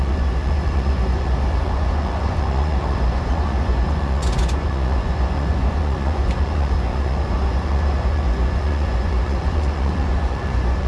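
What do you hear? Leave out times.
Cessna 208B Caravan's PT6A turboprop engine and propeller running steadily in flight: a constant deep drone with a steady high whine above it.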